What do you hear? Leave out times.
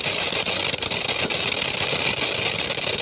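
Kimbolton Glittering Gemstones firework fountain burning with a steady hiss, with many small crackles from its glittering sparks.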